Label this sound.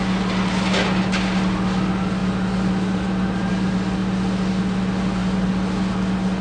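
siren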